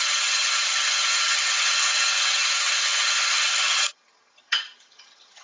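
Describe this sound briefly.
Metal lathe running, turning a steel tensile specimen.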